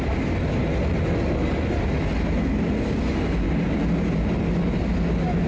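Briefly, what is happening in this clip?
Boeing 767-400ER's twin General Electric CF6 turbofans spooling up to takeoff power.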